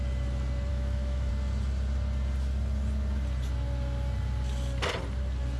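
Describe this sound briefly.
Cat 309 mini excavator's diesel engine running steadily, heard from inside the cab, with a hydraulic whine that dips briefly in pitch a few times as the boom and bucket work under load.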